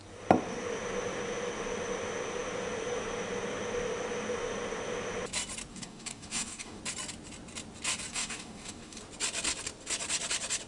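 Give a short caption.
Citrus zest being grated on a rasp grater: a sharp click.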